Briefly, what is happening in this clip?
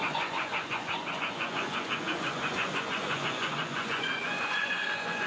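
A model steam locomotive's sound unit chuffing quickly and evenly.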